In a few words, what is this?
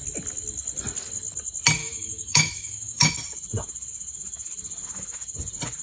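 hammering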